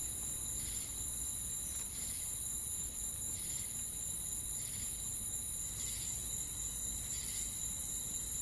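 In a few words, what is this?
insects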